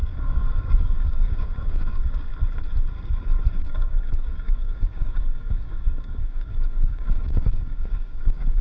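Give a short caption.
Wind buffeting the microphone of a handlebar-mounted camera over the rumble and rattle of a mountain bike rolling fast over a sandy dirt trail, with small knocks from bumps in the ground and a faint steady whine throughout.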